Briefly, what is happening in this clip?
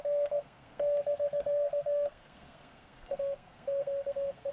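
Morse code tones from a Recent RS-978 transceiver during a CW contact. The other station sends a signal report.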